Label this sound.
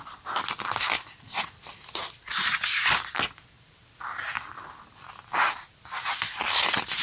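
book pages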